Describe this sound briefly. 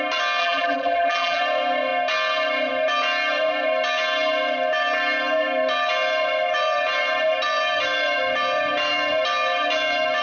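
Chapel bells ringing all together in full peal (plenum). The strokes overlap in a steady, even stream with long ringing tones, with no pause or change.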